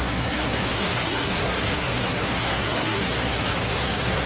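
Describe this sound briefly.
Water pouring over a weir in full flood: a loud, steady rush with a low rumble underneath that swells and fades.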